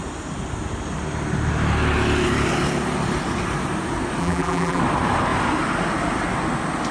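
Road traffic: a vehicle passes close by, its rumble and tyre hiss swelling about one and a half seconds in and then fading into steady traffic noise.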